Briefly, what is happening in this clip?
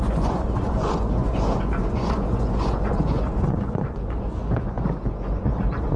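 Hoofbeats of a show-jumping horse cantering on a sand arena, a steady run of repeated thuds.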